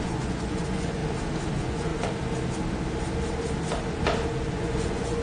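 Soft scratching of a paintbrush buffing thin oil paint onto a resin model horse, with a few light ticks about one and a half and three and a half seconds in, over a steady faint hum.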